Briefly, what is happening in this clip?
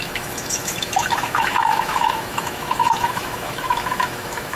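Tea being poured into a cup.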